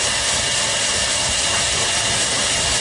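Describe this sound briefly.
Large sawmill band saw running and cutting lengthwise through a big log fed by hand: a steady, loud hiss of the blade in the wood over the machine's running noise.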